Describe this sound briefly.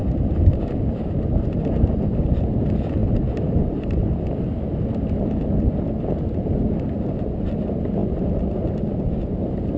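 Steady low rumbling noise from riding a fat bike through snow: wind on the microphone and the wide tyres rolling, with a few short sharp clicks.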